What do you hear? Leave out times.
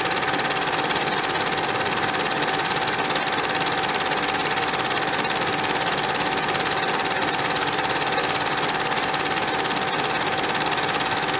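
A steady mechanical running noise with a constant hum-like tone, unchanging in level.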